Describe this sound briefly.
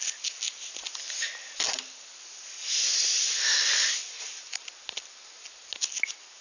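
Small clicks and taps of plastic toys being handled.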